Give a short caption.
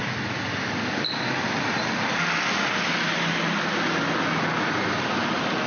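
Street traffic with a city bus driving past.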